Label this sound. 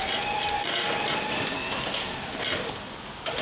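winch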